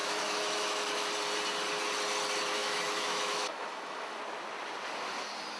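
Hydraulic mobile crane running: a steady mechanical noise with a constant whine. It drops abruptly about three and a half seconds in to a quieter, steady background.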